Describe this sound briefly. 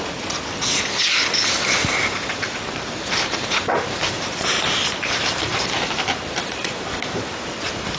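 Pages of a large hardcover art book being handled and turned: irregular paper rustling and sliding, with scattered sharp clicks and taps.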